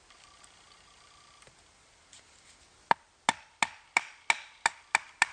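Wooden baton striking the back of a knife blade to drive it through a piece of wood on a stump. It gives about ten sharp knocks, roughly three a second, starting about two and a half seconds in.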